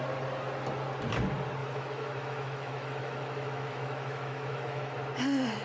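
A microwave oven's door is popped open with one sharp click about one and a half seconds in, over a steady low hum. A short vocal sound comes near the end.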